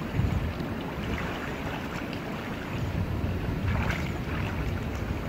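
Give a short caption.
Water sloshing and splashing as people wade chest-deep and drag a hand net through a muddy stream, with a few sharper splashes. Wind rumbles on the microphone underneath.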